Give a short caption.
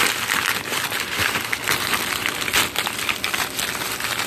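Plastic bubble mailer being opened by hand.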